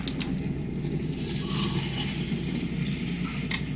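Wet clay squishing under wet hands as it is coned up and pressed back down on a spinning potter's wheel, over the wheel's steady hum, to homogenize the clay. A few sharp clicks just after the start and one near the end.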